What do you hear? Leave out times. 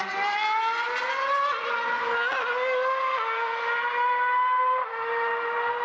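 A 2013 Formula One car's 2.4-litre V8 engine running at high revs as the car accelerates.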